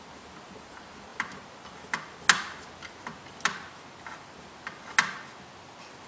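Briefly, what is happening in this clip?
Screwdriver and mounting hardware clicking and tapping against a metal radio chassis as a control is fastened in place.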